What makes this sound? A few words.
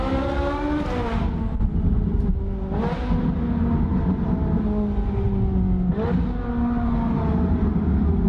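car engine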